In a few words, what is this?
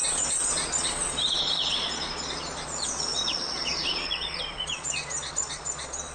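songbird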